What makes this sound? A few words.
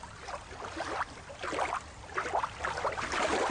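water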